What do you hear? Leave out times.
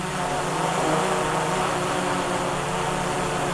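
DJI Air 3 quadcopter hovering close by and descending.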